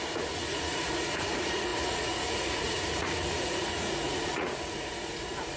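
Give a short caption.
Sawmill band saw running, a steady loud hiss of the blade and machinery with a few sharp knocks at irregular moments.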